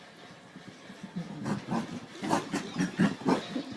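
A Welsh Corgi making a quick run of short, breathy noises as she races around in a playful frenzy, starting about one and a half seconds in.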